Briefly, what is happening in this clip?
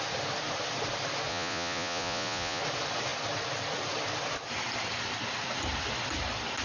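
Steady rushing of a small stream's running water.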